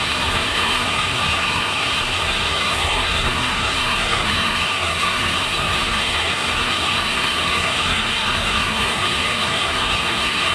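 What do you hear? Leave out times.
AV-8B+ Harrier's Pegasus turbofan heard from inside the cockpit: a steady loud roar with a high whine over it, unchanging throughout.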